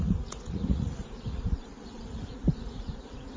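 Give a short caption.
Honeybees buzzing in a steady hum from an opened hive that is being worked, with a few light knocks scattered through.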